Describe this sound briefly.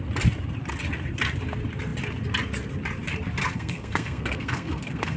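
Footsteps of several people walking in flip-flops on a concrete path.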